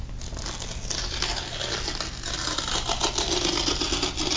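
Paper tear strip being pulled off along the edge of a cardboard laptop box: a steady, crackly tearing of paper and card lasting about four seconds.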